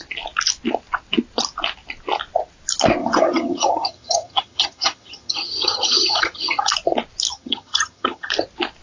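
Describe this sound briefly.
A person chewing a mouthful of raw whole baby squid: a steady run of short, wet mouth clicks.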